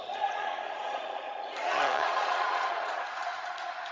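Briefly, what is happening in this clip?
Live basketball play on a hardwood court in a large sports hall: the ball dribbled and bouncing on the floor, with players' and coaches' voices calling out on court.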